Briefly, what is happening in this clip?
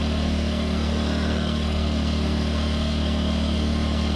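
Firman W01785 2100-watt inverter generator running at a steady speed, its engine note holding even throughout.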